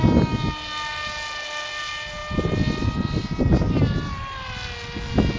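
Dynam EZ Hawk RC plane's brushless electric motor and propeller whining overhead, a steady high whine that sags in pitch about four seconds in. Gusts of wind rumble on the microphone over it.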